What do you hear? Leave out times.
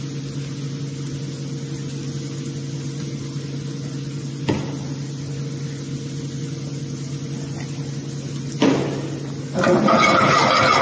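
Steel ladle scraping and knocking against an aluminium pan as chopped vegetables and spices are stirred.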